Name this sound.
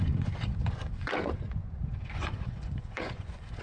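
stones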